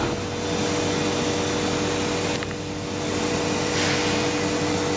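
Biesse Rover 27 CNC machining centre running: a loud, steady whooshing noise with two steady hum tones underneath, dipping briefly about halfway through and swelling again near four seconds.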